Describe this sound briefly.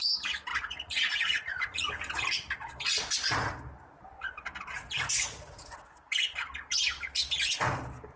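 Budgerigars chattering and squawking: many short, sharp, high calls in irregular bursts.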